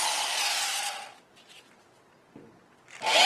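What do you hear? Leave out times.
Corded electric drill boring into the sheet-steel flange of a rear wheel well to drill out the welds holding a patch panel.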